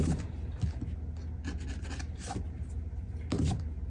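Pen tip rubbing and scraping the coating off a paper scratch-off card in short strokes, with two sharper, louder scrapes: one just after the start and one about three and a half seconds in.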